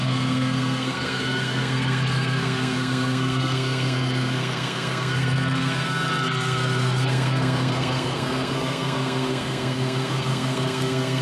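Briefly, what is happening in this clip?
Riding lawn mower's engine running steadily under mowing load: a constant engine drone that swells and eases slightly as the mower moves across the lawn.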